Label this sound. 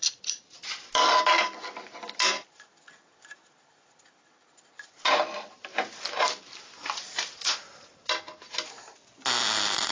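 power tool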